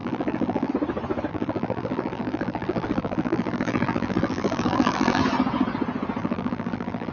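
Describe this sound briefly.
Outdoor ambience of vehicle engines running and passing traffic, a steady noisy rumble with some faint distant voices.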